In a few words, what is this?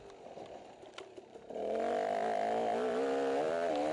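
dirt bike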